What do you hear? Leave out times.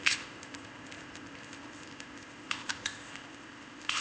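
Metal spoon stirring shell-on apple snails in a thick curry marinade in a stainless steel pot: irregular clinks of spoon and shells against the steel with soft wet squelching between them. A steady low hum runs underneath.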